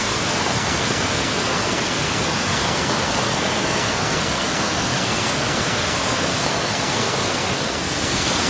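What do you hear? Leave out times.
A waterfall and cascading creek rushing steadily.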